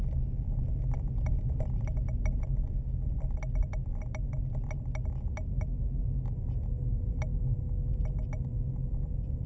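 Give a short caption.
Road noise inside a moving car: a steady low rumble of tyres and engine, with frequent small clicks and rattles in the cabin.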